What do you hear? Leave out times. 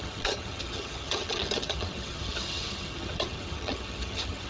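Screwdriver backing small screws out of a plastic LCD monitor case: irregular sharp clicks and ticks throughout, over a low steady hum.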